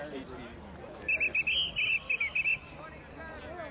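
Referee's whistle blown in a quick string of short, sharp blasts lasting about a second and a half, starting just over a second in, stopping play for a foul.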